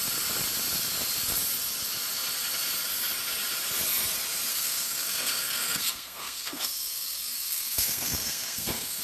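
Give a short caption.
Arccaptain Cut50 50-amp plasma cutter torch hissing steadily as it cuts holes through square steel tubing, the hiss dipping briefly a few times along the way.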